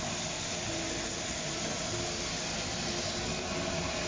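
White wine sizzling in a hot sauté pan with floured chicken breast, crab cake and shrimp, a steady hiss.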